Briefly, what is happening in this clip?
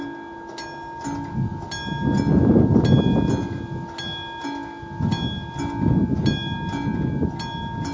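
Level-crossing warning bell (a classic electric striker bell) ringing with steady, regular strokes while the crossing is closed for an approaching train.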